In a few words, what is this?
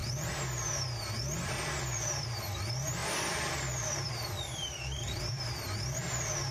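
car engine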